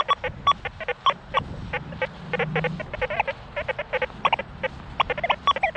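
XP Deus 2 metal detector sounding a rapid run of short beeps, several a second, as the coil sweeps over ground thick with iron junk: the chattering "machine gun iron" response.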